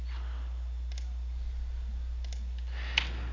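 A few faint computer mouse clicks, spaced about a second apart, over a steady low electrical hum.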